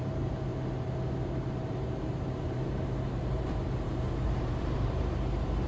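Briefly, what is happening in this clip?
Steady low drone of a Freightliner Cascadia semi truck cruising, heard inside the cab: engine and road noise.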